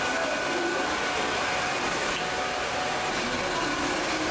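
Hair dryer blowing steadily: a constant rush of air with a faint, steady motor whine. Its hiss dulls briefly about halfway through.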